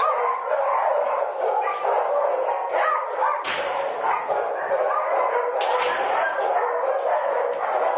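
Many kennelled dogs barking and yelping at once in a continuous din, with two sharp knocks about three and a half and five and a half seconds in.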